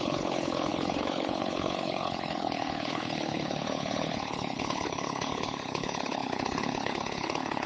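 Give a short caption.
Stihl MS 382 two-stroke chainsaw cutting wood.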